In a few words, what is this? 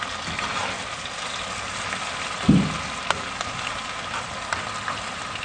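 frying pan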